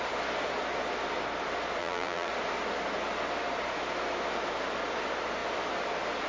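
Steady, even machine noise of a computer room, with cooling fans and equipment running and no separate knocks or rhythm.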